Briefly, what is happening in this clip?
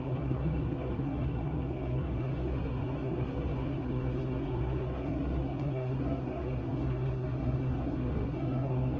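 Pratt & Whitney PW2000 turbofan of a Boeing 757-200 in the climb, heard from inside the cabin: a steady loud drone with several steady whining tones laid over it.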